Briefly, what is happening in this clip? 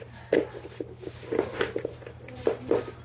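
Scattered clicks and taps of hard plastic as a plastic toy dinosaur egg container is handled and its halves are worked apart.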